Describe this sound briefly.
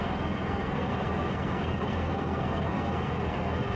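Valmet 8150's six-cylinder 6.6-litre Sisu diesel idling steadily while still cold, just after a cold start. Five brief, sharp noises stand out above the idle, the loudest sounds here.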